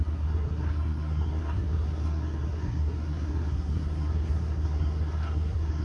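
A steady low engine hum, with a few faint short ticks.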